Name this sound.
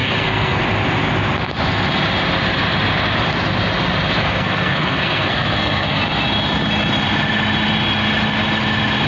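diesel engine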